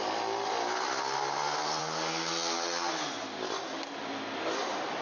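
A motor vehicle's engine accelerating past, its pitch climbing slowly for about three seconds before it fades out. A single sharp click comes a little after three and a half seconds in.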